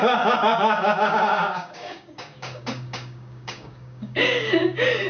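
A man and a woman laughing together, hardest in the first two seconds, then quieter, broken laughter with short sharp breaths.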